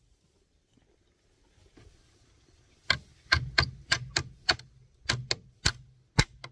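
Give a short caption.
Hammering.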